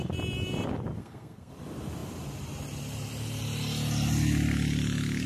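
Road vehicle's engine running, a low steady hum that swells to its loudest about four and a half seconds in and then eases a little. At the start, wind rushes over the microphone of the moving vehicle.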